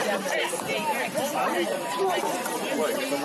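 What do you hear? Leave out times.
Several people talking at once in overlapping chatter, no single voice standing out clearly.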